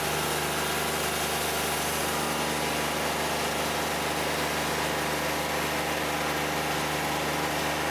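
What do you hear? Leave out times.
Wood-Mizer LT50 Wide portable sawmill's engine running at a steady speed, with no change in its note.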